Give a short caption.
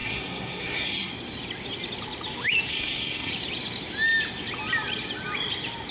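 Wild birds chirping and calling over a steady, high-pitched outdoor background chorus.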